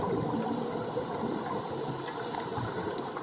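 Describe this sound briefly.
Scuba diver breathing through a regulator underwater.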